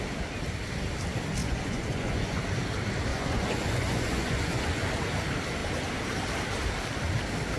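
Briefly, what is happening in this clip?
Small sea waves washing steadily over and around black volcanic rocks at the shoreline, a continuous swash with wind rumbling on the microphone.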